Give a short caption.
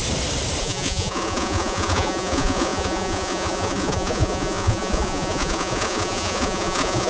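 Peppercorn A1 Pacific steam locomotive 60163 Tornado standing with steam hissing steadily and loudly.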